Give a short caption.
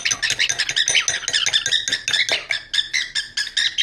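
Cockatiel chattering.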